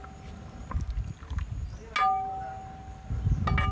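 A metal ladle knocking against a large metal cooking pot as fried chicken is scooped out. There is a loud ringing clang about two seconds in and a lighter clang near the end, with faint knocks before them.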